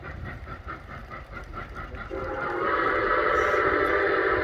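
Milwaukee Road 4-8-4 steam locomotive 261 working hard, its exhaust beating rapidly at about five chuffs a second. About two seconds in, its steam whistle starts a long steady blast that is louder than the exhaust.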